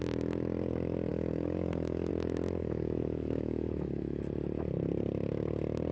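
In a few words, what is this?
motorcycle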